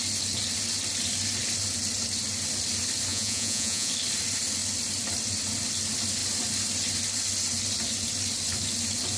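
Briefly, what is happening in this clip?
Sliced garlic and chilli frying in hot olive oil in a pan: a steady, even sizzle that holds throughout.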